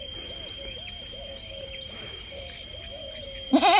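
A young male goat bleating once near the end, loud and quavering. Before it come a few quiet seconds of faint bird calls and chirps.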